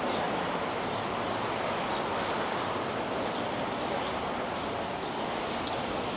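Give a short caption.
Steady rumble and hiss of a moving vehicle, with faint voices in the background.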